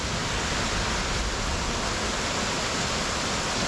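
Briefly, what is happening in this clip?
Heavy thunderstorm downpour: a steady, even hiss of heavy rain.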